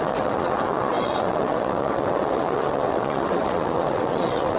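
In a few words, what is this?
songbird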